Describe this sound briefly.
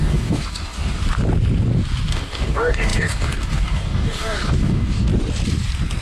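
Footsteps swishing and crunching through tall dry prairie grass, close to a low-mounted camera, with wind buffeting the microphone.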